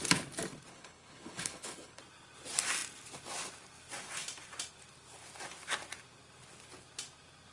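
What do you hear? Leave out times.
A pet rabbit rustling about in wood-shaving litter and hay, shoving a dried corn cob across it: irregular crinkly bursts with a few sharper knocks.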